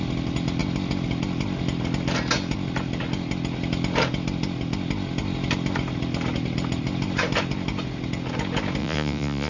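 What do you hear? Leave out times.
Engine running steadily throughout.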